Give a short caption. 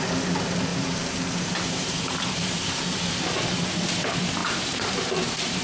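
Steady sizzling hiss and low hum from a hot electric range, with a pan of tomato sauce and meatballs simmering on a burner and the oven door open, plus soft scattered taps as slices of fresh mozzarella are laid on pizza dough.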